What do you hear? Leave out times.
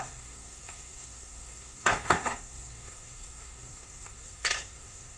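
Minced garlic sizzling in oil in a non-stick frying pan, a steady hiss. A few sharp clinks and knocks of a utensil or container against the pan come through it.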